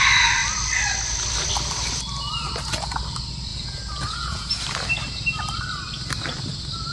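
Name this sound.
junglefowl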